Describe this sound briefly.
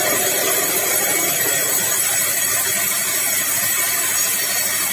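Band sawmill headrig running steadily: a continuous mix of machine hum and a bright, even hiss from the band saw working through bengkirai hardwood on the log carriage.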